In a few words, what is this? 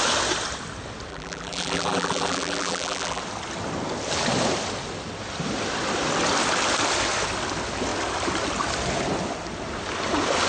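lake waves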